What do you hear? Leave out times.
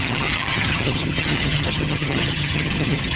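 Mountain bike riding a rough, muddy woodland trail: wind buffeting the camera's microphone, with tyre noise and scattered clicks and knocks from the bike over the rough ground.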